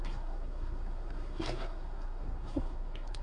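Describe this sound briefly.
Cardboard box being opened and a metal disconnect box slid out of it: a few light, separate scrapes and taps over a steady low hum.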